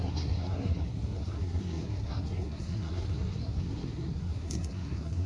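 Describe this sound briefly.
Steady low drone of a boat's engine, with faint chatter of people's voices over it.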